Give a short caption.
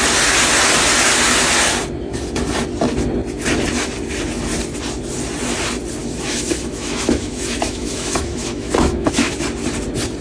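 Hands working sourdough bread dough on a floured wooden table: soft rubbing and pressing.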